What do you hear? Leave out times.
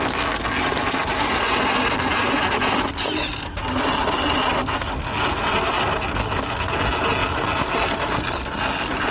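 Redcat Gen8 Axe RC rock crawler's electric motor and gear drivetrain whirring steadily as it creeps over rock, the level swelling and easing with the throttle.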